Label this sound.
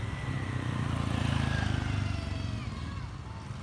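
motorcycle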